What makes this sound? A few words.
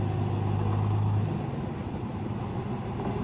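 locomotive engine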